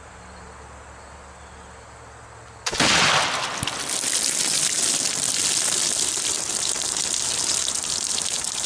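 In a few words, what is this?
gunshot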